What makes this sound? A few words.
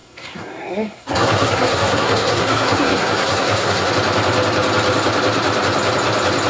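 sewing machine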